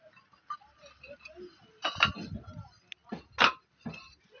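Fired clay bricks clinking and knocking against one another as they are lifted off a stack and set onto wheelbarrows: a sharp knock at the start, then louder clusters about two and three and a half seconds in.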